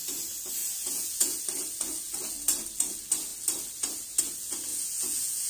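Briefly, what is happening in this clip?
Sliced onions and green capsicum sizzling in oil in a metal wok, with a metal spatula scraping and clacking against the pan as they are stirred.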